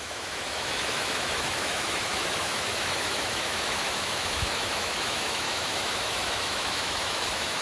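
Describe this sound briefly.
Small waterfall and creek running over rock ledges.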